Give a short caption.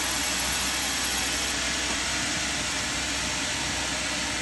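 Sawmill machinery running steadily. It gets louder.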